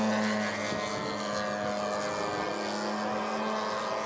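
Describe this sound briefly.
Two-stroke twin-cylinder gasoline engine (DLE-111) of a large radio-controlled Yak-54 aerobatic plane running hard.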